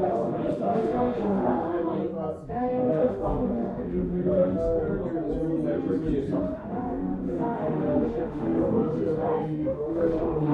neoscenes: open-house at Jerrys